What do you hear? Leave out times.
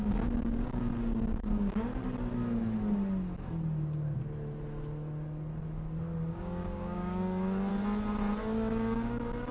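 A track car's engine at hard throttle, heard from inside the cabin: its pitch climbs through the revs and drops sharply at each of several gear changes.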